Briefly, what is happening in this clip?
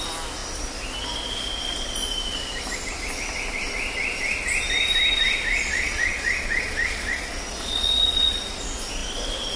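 Rainforest birds calling over a steady high drone.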